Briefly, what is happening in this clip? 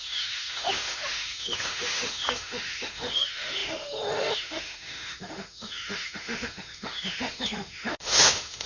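Chickens clucking, with a steady stream of short, high, falling cheeps.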